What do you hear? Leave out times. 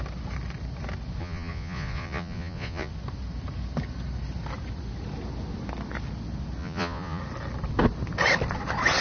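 Clicks and knocks of the buggy being handled.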